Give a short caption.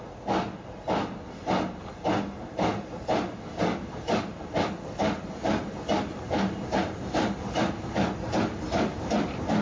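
FS 625 100 steam locomotive, double-headed with 880 051, pulling away.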